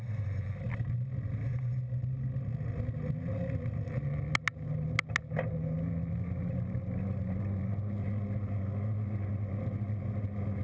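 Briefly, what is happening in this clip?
A vehicle's engine running on the move, heard from on board.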